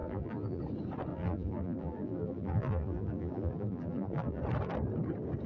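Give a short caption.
Wind buffeting the microphone of a phone carried on a moving motorcycle, a steady low rumble of rushing air and road noise with brief gusty flurries throughout.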